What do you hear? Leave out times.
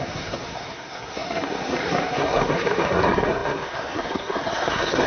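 Lucas portable sawmill's gasoline engine running under load as its saw blade cuts lengthwise through a large walnut log, taking off the first slab.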